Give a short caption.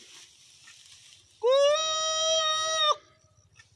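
A single long, high call in a man's voice.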